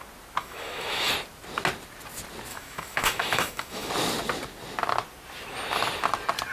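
Gloved hands handling a laptop and pressing down on its bottom cover: a few sharp clicks and knocks, the loudest about two and a half seconds in, with soft rubbing and rustling in between.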